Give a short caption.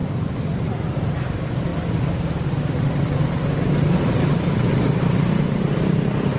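A motor vehicle engine running over steady traffic noise.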